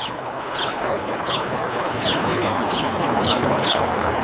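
A small bird chirping over and over, short high chirps about one and a half a second, over a steady background hiss.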